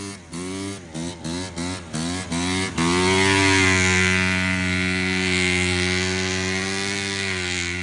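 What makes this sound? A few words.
ATV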